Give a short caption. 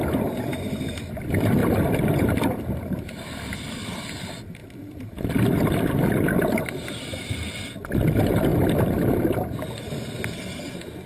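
Muffled underwater noise heard through the camera's housing.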